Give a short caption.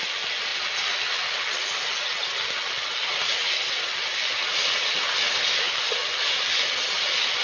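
Spice paste frying in hot oil in an aluminium karai, a steady sizzle as a metal spatula stirs and scrapes it.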